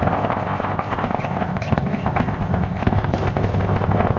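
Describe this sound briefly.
Aerial fireworks display: a dense, continuous crackle of many small pops from crackling-star shells, with louder bangs throughout over a low rumble.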